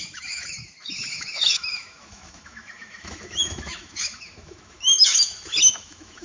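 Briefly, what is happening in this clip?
Parrots' wingbeats as the flock flushes off the ground, ending just as it begins.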